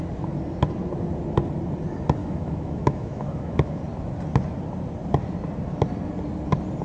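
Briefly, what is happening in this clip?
A soccer ball being juggled without a break.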